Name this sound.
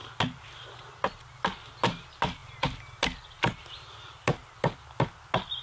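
axe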